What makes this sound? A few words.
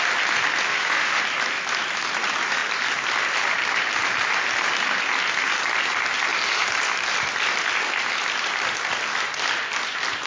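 applause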